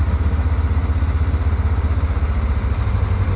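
John Deere 4440 tractor's six-cylinder diesel running steadily under load, driving a New Holland small square baler as it picks up and bales windrowed alfalfa. The result is a continuous deep engine hum with a fast pulse.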